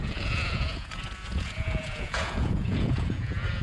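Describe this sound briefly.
Dohne-Merino cross sheep bleating in a holding yard, several separate bleats, with a few sharp knocks among them over a steady low rumble.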